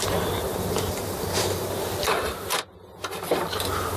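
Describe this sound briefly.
Small metal clicks and clinks of hand tools on the parts of a Sturmey-Archer S5C internal gear hub: circlip pliers and a small spanner working at the axle end.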